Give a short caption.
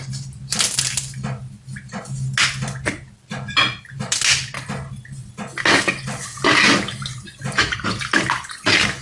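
Metal ladle stirring a thin, watery haleem mixture in a non-stick pan.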